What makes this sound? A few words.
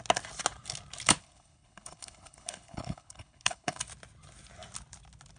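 card pack wrapper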